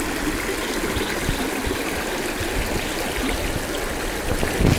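Shallow rocky forest stream flowing over stones, a steady rushing of water, with a short soft thump near the end.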